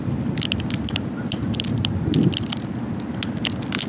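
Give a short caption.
Pressure flaking an agatized coral Clovis point with an antler flaker against a leather hand pad.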